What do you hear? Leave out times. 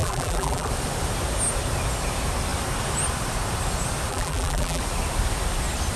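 Outdoor ambience: a steady low rumble of wind on the microphone.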